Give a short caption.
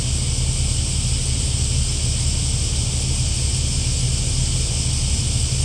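Steady outdoor ambience: a low wind rumble on the microphone under a constant high-pitched hiss, with no distinct events.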